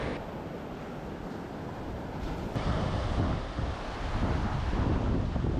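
Wind buffeting the microphone over the steady wash of breaking surf, the wind rumble gusting louder in the second half.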